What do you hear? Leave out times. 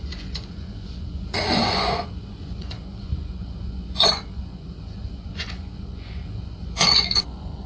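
Small metal gun parts clinking against a glass jar of liquid.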